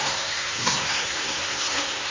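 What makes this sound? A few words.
frying food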